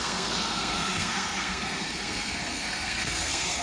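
Steady hiss and rumble from a GWR Large Prairie 2-6-2 tank steam locomotive standing at the platform, with two light knocks about a second and a half and three seconds in.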